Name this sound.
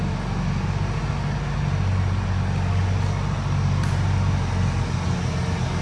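machine hum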